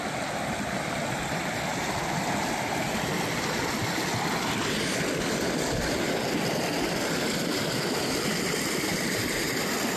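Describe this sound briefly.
Mountain creek rushing over rocks.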